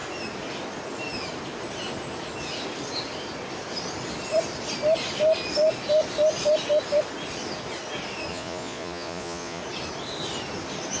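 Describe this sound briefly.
White-eared brown dove calling.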